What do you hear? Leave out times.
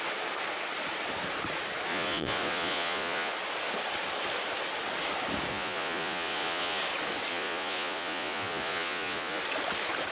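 Shallow rocky mountain stream running over stones, a steady rush of water. A few faint ticks sit over it.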